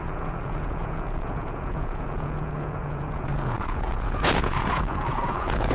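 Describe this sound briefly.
Car interior drone of engine and tyres at speed, loud and distorted.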